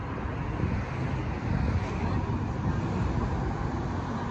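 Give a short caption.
Road traffic on the street.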